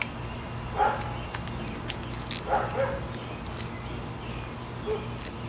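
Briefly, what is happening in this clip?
A dog barking: about five short barks, some coming in quick pairs, over a steady low hum.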